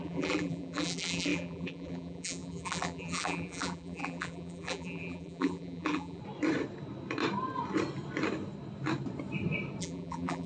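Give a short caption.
Crunchy breadsticks being bitten and chewed close to the microphone.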